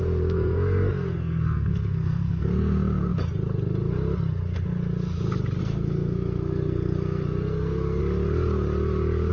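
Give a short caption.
Honda CRF50 pit bike's small single-cylinder four-stroke engine being ridden.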